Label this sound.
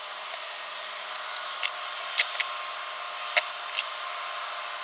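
hiss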